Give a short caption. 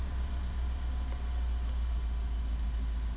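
2015 Mercedes G63's twin-turbo V8 idling steadily.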